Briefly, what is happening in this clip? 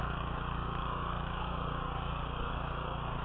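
Small engine of a walk-behind tiller (motoblock) running steadily as it works a garden plot.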